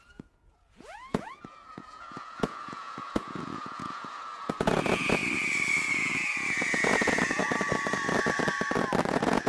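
Fireworks: a few short whistles sweeping up in pitch, then a steadier whistle. About four and a half seconds in, a loud whistle sets in and slowly falls in pitch over dense crackling and popping, with a second, lower whistle briefly joining it.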